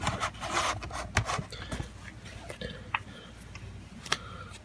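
Hands handling a VHS cassette and its paper ad insert: a burst of rustling near the start, then faint scattered light clicks and taps.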